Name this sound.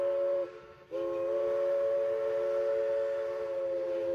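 steam locomotive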